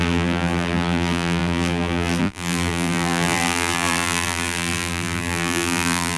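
Factory floor noise with a steady low hum. It drops out for an instant at a cut about two seconds in, then returns as a louder hiss of plastic stretch film being pulled off the roll and wrapped around a machine.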